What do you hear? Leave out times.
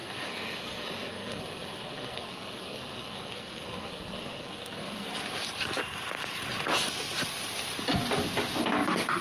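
Vegetables and burger patties sizzling on a barbecue hotplate, with a metal spatula scraping and clattering against the plate several times.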